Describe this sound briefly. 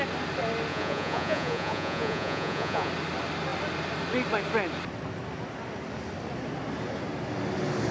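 Outdoor roadside sound.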